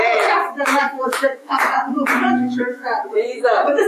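A few sharp hand claps, about two a second, over voices.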